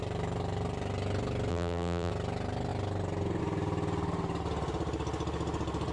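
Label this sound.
boat engine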